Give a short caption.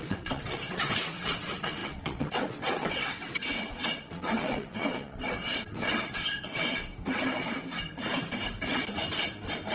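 Steel scraper scraping along the surface and edges of a concrete countertop: quick, repeated, irregular scraping strokes of metal on cement.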